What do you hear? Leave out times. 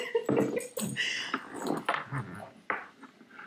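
Wheaten terriers eating dog biscuits from a person's hands: crunching, chewing and snuffling, with short voiced sounds mixed in.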